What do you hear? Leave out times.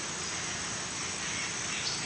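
Amazon rainforest insects shrilling in a steady high-pitched drone.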